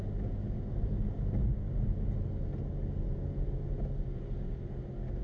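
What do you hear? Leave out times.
Car engine and tyre noise on a wet road, heard inside the cabin: a steady low hum that eases off gradually.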